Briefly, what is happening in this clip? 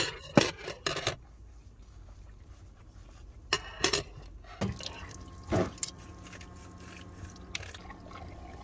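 Washing up by hand in a shallow bowl of water: metal spoons, forks and a knife clink against each other and the bowl, with small splashes, in separate bursts with quieter stretches between.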